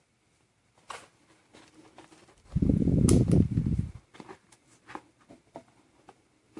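Hands handling a smartphone in its plastic packaging sleeve: scattered light clicks and taps, with a loud low rubbing rustle lasting about a second and a half in the middle.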